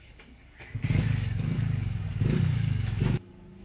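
A motor vehicle engine running loudly, rising in pitch once partway through. It starts about a second in and cuts off suddenly near the end.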